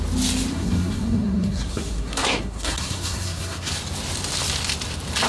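Plastic leaf rake scraping and rustling through pulled weeds on paving, with two sharper scrapes about three seconds apart. A low rumble runs underneath for the first half.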